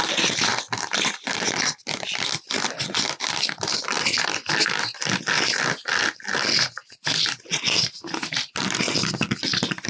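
Close-miked crinkling and scratching of Halloween props: a thin printed mask being flexed and handled, and fingers scratching a small decorative pumpkin. The sound comes as a rapid, irregular stream of short scratchy strokes, with a couple of brief pauses in the second half.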